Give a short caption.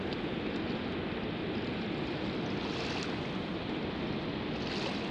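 Waterfall rushing: a steady, even noise of falling water.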